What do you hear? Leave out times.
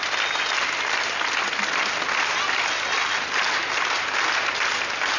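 Theatre audience applauding.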